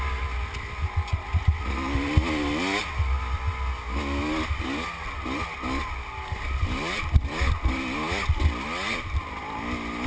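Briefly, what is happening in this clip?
Off-road racing motorcycle engine under hard riding, its pitch climbing and dropping again and again with throttle and gear changes. Wind rumbles on the helmet microphone underneath, with occasional knocks from the rough trail.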